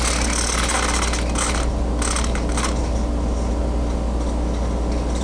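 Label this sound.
rustling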